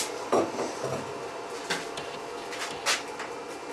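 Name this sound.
tool handling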